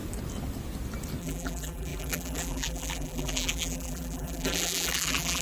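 Cat eating dry kibble from a dish, with scattered small crunching clicks over a low outdoor rumble, and a short rustle about four and a half seconds in.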